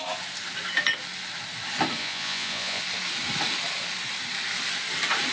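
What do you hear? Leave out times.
Chirraku greens sizzling in hot oil in an uncovered metal kadai while a spatula stirs and scrapes through them; the leaves have wilted down. A few sharp knocks of utensils on the pan come through the sizzle.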